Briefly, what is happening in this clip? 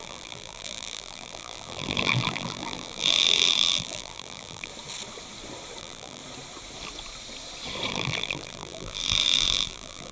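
Scuba diver breathing through a regulator underwater.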